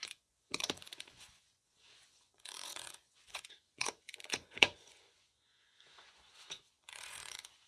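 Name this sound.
ratchet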